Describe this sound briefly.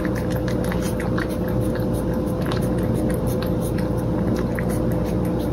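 A cat chewing and lapping food from a shallow wooden dish.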